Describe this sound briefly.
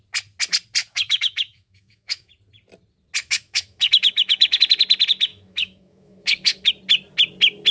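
Grey-cheeked bulbul (cucak jenggot) calling in repeated bursts of rapid, evenly spaced chattering notes.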